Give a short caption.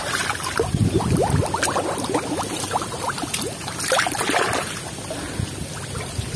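Hands groping and sloshing in shallow muddy ditch water, with scattered small splashes and wet squelches.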